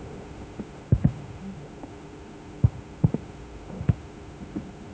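A few sharp, low thumps close to the microphone at irregular intervals, the loudest a quick pair about a second in, over a quiet background.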